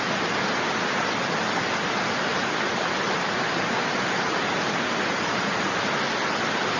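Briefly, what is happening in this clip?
Waterfall rushing steadily: an even, unbroken wash of falling water that doesn't change.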